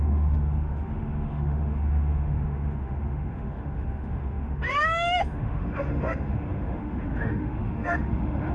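A high-pitched animal cry: one loud call of about half a second that slides in pitch a little past halfway, then several shorter, fainter cries, over a steady low hum.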